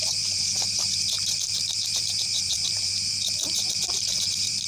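Night chorus of crickets, a steady high-pitched chirping in rapid pulses, with a few faint taps and rustles.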